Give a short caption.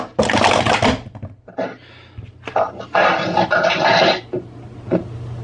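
Plastic sport-stacking cups clattering in rapid stacking runs.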